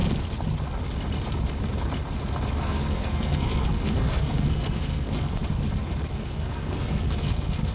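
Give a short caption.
Peugeot 205 1.6 petrol four-cylinder engine pulling the car along a rough gravel road, heard from inside the cabin, with steady low tyre rumble and occasional knocks and rattles from the bumpy surface.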